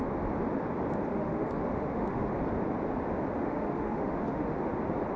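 Steady rush of a fast, shallow mountain river running over a stony bed and small rapids.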